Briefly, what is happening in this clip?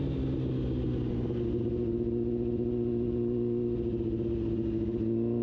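Honda CBR1000RR inline-four engine with an aftermarket Arrow exhaust, under way on the road.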